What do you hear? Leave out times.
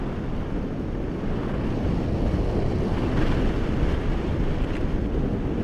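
Airflow of a paraglider in flight buffeting an action camera's microphone: a steady, loud low rumble of wind noise.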